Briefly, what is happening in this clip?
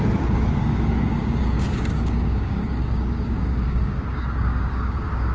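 Steady low rumble of road traffic outdoors.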